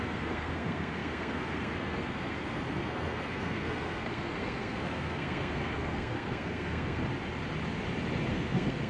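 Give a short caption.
Open-top double-decker bus engines and passing road traffic.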